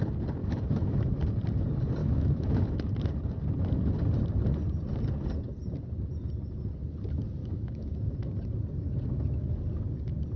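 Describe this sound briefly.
Car driving on a rough dirt and gravel forest track, heard from inside the cabin: a steady low road and engine rumble with stones crackling and knocking under the tyres.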